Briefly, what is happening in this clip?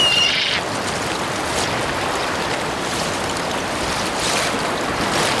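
Steady rushing of sea surf and wind.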